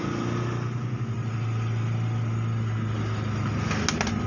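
Car engine running steadily with road noise, heard from inside the cabin while driving, with a couple of brief clicks about four seconds in.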